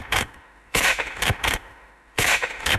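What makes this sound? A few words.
rifle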